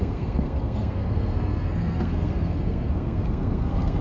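Steady outdoor city ambience: a low rumble of distant road traffic, with some wind on the microphone.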